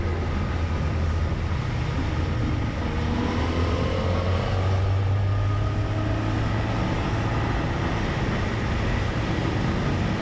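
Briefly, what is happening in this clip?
Motorcycle engine running under way, rising in pitch through the gears.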